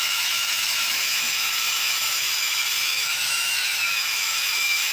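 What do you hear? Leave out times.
Electric angle grinder running at speed with its disc cutting into a scooter's metal exhaust muffler: a loud, steady high whine with a grinding rasp.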